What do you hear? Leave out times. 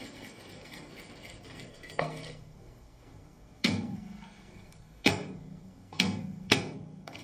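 Industrial single-needle lockstitch sewing machine topstitching a long straight seam.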